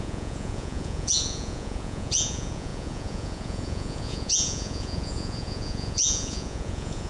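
Four short, sharp, high-pitched animal calls, each dropping quickly in pitch, spaced one to two seconds apart, over a faint steady thin high tone.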